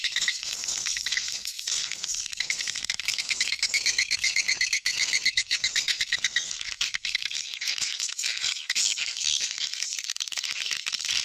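Recorded calls of edible-nest swiftlets played as a lure to draw swiftlets to nest: a dense, rapid twittering of many quick pulsed chirps. About six and a half seconds in, the even pulsing gives way to a thicker, higher chitter.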